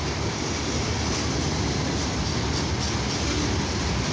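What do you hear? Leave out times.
Freight cars of a long mixed freight train rolling past at steady speed.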